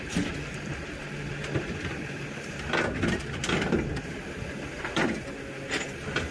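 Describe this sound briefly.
Rollback tow truck's diesel engine idling steadily, with scattered sharp knocks and clanks.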